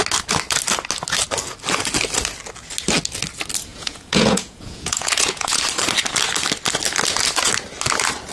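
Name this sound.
foil packet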